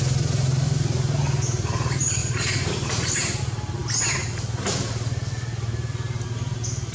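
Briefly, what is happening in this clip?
A motor vehicle's engine running steadily, a low rumble that slowly fades.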